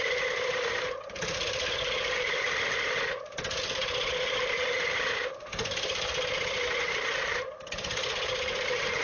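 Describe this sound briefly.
A wood lathe spinning a large block of glued-up wooden discs while a turning tool cuts into it: a loud hiss of cutting over a steady hum.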